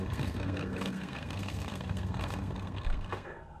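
Warehouse-store ambience: indistinct background voices over a steady low hum, with a sharp click a little over three seconds in.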